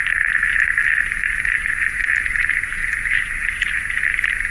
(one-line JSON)
{"title": "Cape Farewell Hub The WaterShed, Sydling St Nicholas, Dorchester, UK - Sydling Water :: Below the Surface 2", "date": "2022-04-09 11:45:00", "description": "The WaterShed - an ecologically designed, experimental station for climate-focused residencies and Cape Farewell's HQ in Dorset.", "latitude": "50.79", "longitude": "-2.52", "altitude": "103", "timezone": "Europe/London"}